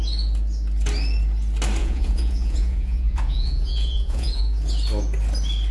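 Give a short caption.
Canaries chirping, many short high arched chirps repeating over and over, over a steady low hum and a few light handling knocks.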